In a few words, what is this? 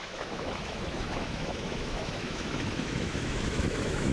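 stream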